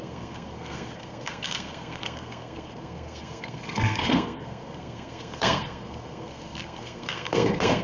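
The plastic case of a TI-83 Plus graphing calculator being squeezed and pried apart by hand, its stuck back cover giving scrapes and sharp clicks, with a quick run of knocks near the end.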